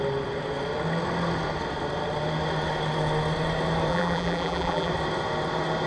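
Historic single-seater racing car's engine idling steadily, its pitch lifting slightly a couple of times.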